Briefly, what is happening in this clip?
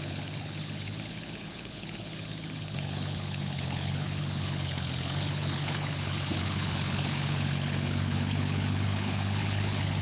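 Kubota L4018 tractor's four-cylinder diesel engine running steadily while it pulls a tiller through wet mud, growing louder as it comes closer.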